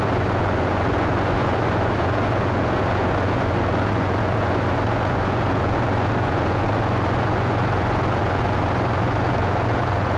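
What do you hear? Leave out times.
Vehicle cruising at highway speed.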